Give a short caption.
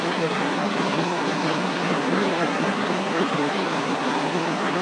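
Fast, shallow river rushing over rocks close by: a steady, even hiss of flowing water.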